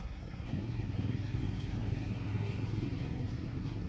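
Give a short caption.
A motor running steadily with a low hum.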